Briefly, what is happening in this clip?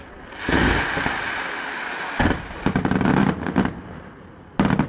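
Fireworks going off in quick succession.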